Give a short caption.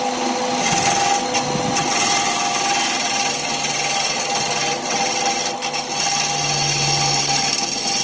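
Wood lathe running with a steady motor hum while a gouge cuts a spinning wooden blank, with a hissing, scraping sound.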